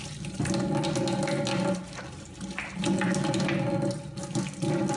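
Tap water running into a stainless steel sink and splashing over an ice cream machine piston as it is scrubbed under the stream. The splashing swells louder twice, with small clicks of the part being handled.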